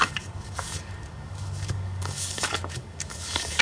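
Sheets of planner stickers being leafed through and shuffled by hand: scattered short paper rustles and flicks at irregular intervals.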